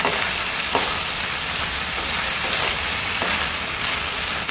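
Yard-long beans sizzling in oil and seasoning sauce as they are stir-fried in a wok. Steady frying hiss, with a few sharp clicks of the cooking utensils against the pan in the first second.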